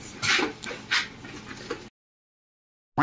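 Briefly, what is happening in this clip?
Irregular clicks and clinks of tableware and plastic food containers being handled on a dining table.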